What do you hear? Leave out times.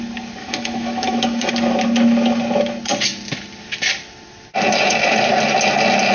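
A 7x16 mini lathe running under power feed during a thread-cutting pass: a steady motor and gear-train whine with the threading tool ticking and scraping on the steel workpiece.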